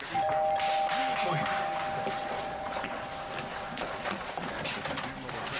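A two-tone doorbell chime rings once, a higher note followed at once by a lower one, both held for about three and a half seconds. It signals a visitor at the front door.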